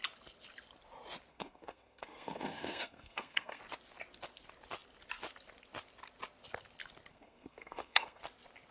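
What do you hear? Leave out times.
Close-miked eating: a steady run of crunches and wet mouth clicks from chewing napa cabbage kimchi and a rolled fried egg, with a few louder, longer smacks.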